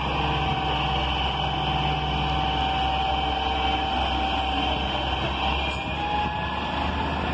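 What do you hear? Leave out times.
Hitachi EX200 hydraulic excavator's diesel engine running steadily while its boom is worked, lowering the raised bucket from rooftop height.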